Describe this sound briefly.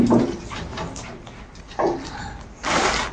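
A dozen or so short knocks and scrapes at irregular intervals, with no steady sound between them: objects being handled or moved.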